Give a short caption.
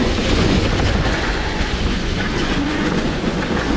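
Steady rumble and rattle of an electric mountain bike being ridden over a trail, heard from a camera mounted on the bike: tyres rolling on the ground and wind on the microphone.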